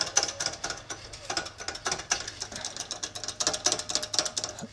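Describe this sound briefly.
Hydraulic shop press being worked to push the bull gear off a South Bend 13-inch lathe spindle.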